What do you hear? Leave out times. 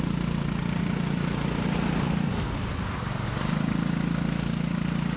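Racing kart engine heard from the kart itself, running hard at high revs.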